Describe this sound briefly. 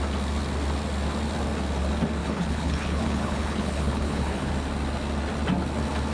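Heavy diesel machinery working: a Shantui SD13 crawler bulldozer and a hydraulic excavator running together as a steady low drone, with frequent small clanks and knocks from steel tracks and pushed stones.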